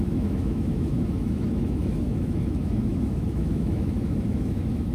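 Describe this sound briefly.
Cabin noise aboard a Boeing 737-900 airliner.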